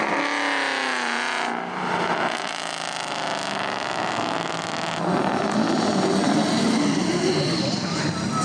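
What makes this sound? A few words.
car engine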